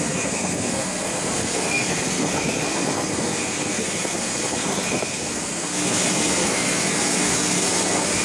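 Industrial vacuum loader truck running its engine and vacuum blower, a steady mechanical drone with a low hum; it grows a little louder and steadier in pitch about two-thirds of the way through.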